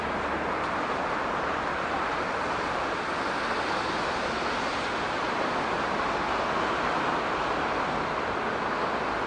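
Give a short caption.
A yard switcher slowly moving a rake of 115 series railcars through the depot, heard from far off as a steady noise with no distinct clanks or horn.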